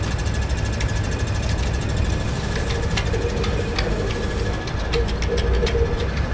Binckhorst, The Hague, The Netherlands - walking
to painting cars !? Sennheiser mic, zoom